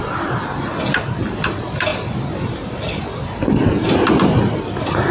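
A handful of faint, sharp clicks at irregular intervals, with light handling rustle, as a model stretch limousine is turned over in the hands.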